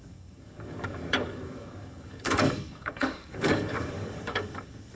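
A steel tool cabinet drawer, on a Mac cabinet made by Lista, sliding along its runners. A string of clicks and clunks follows, the loudest in the middle, as the drawer is pulled open and pushed shut.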